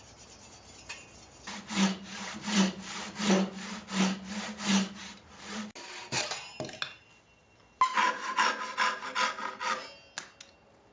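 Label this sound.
handsaw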